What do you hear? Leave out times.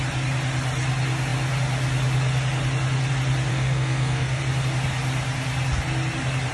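A steady low mechanical hum with a faint hiss, unchanging throughout, with a few faint short ticks.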